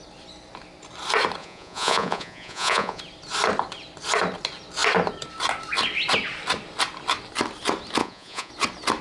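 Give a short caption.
Chef's knife cutting garlic cloves on a wooden cutting board: scattered knife taps and slicing as the cloves are peeled and cut.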